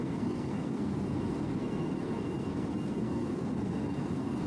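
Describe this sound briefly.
A steady, dark rumbling drone, with a few faint held tones above it.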